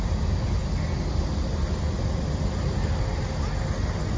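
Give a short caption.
Outdoor ambience: a steady low rumble with a faint, high, even hum over it and a few faint ticks.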